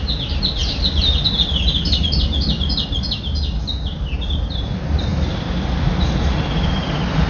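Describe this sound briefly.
A bird singing.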